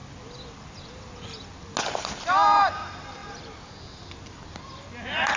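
A cricket bat strikes the ball once with a single sharp crack a little over one and a half seconds in. A short shout from a player follows at once.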